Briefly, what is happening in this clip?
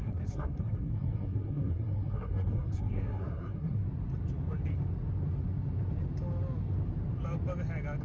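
Steady low road and engine rumble heard inside a moving car's cabin while driving at highway speed.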